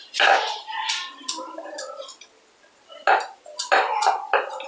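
A handful of sharp, irregular clicks and taps from rolling out puris: a wooden rolling pin knocking and clicking on a metal rolling board, the loudest about half a second in and a cluster near the end.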